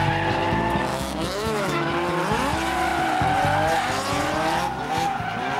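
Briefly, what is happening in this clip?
Drift cars on a circuit: engines revving up and down in repeated rising and falling sweeps while the tyres squeal and skid through the corner.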